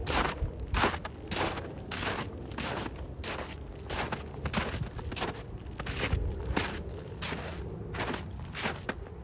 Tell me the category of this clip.
Sound effects > Human sounds and actions